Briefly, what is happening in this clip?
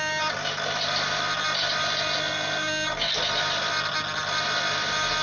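Radio-control servo whining in short stretches as it drives the aileron linkage of a quarter-scale Tiger Moth model wing.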